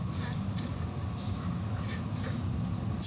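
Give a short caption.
Automatic tunnel car wash: water spray hissing and cloth wash curtains sweeping over a car, with a steady machine hum.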